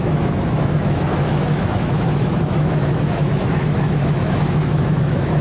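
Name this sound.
ship engine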